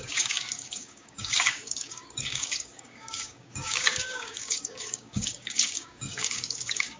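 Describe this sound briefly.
A bare hand mixing raw chicken pieces with dry seasoning in a glass bowl.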